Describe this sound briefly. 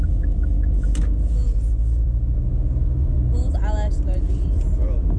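Steady low road and engine rumble inside the cabin of a moving car, under a conversation.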